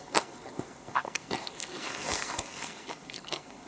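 Close-miked eating of raw blue swimming crab in spicy salad dressing: a run of sharp clicks and crunches as the shell is bitten, with wet sucking and chewing in between.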